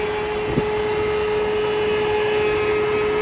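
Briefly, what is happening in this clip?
Brushless electric motor of a HobbyKing FT009 radio-controlled boat whining at a steady pitch as the boat runs across the water.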